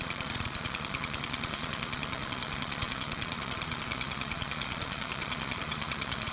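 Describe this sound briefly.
A few light clicks and knocks.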